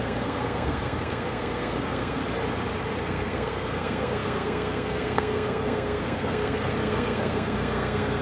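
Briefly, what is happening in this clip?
Farm tractor's diesel engine running steadily under load as it pulls a tiller through a flooded, muddy rice field.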